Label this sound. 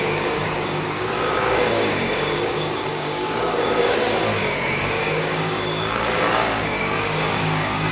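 vacuum cleaner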